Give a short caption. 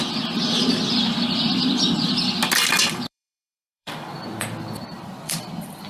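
LEGO rubber-band catapult firing a ping-pong ball.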